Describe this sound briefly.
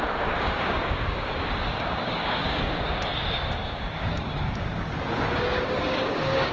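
Jet engines of a Boeing 777-300ER airliner on final approach, a steady rumble with a whine that grows louder as the jet draws near and passes close by. The whine's tones slide slowly down in pitch.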